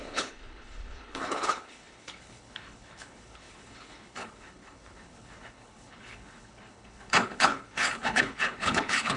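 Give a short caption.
A few knocks and clicks as bar clamps are set.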